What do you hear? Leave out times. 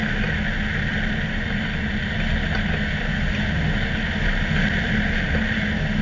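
Wind rushing over a hang glider and its wing-mounted camera in flight.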